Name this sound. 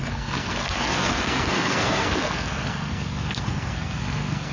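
waves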